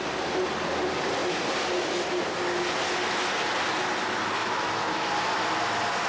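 Ikarus 200-series buses driving past, a steady diesel engine sound mixed with road noise.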